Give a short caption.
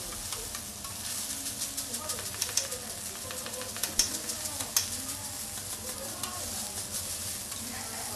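Fried rice sizzling on a flat steel teppanyaki griddle while a metal spatula and fork chop and turn it, with frequent sharp clicks and scrapes of metal on the griddle.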